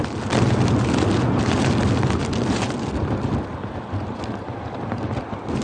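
Blizzard wind blowing hard across the microphone, gusting and buffeting with a low rumble.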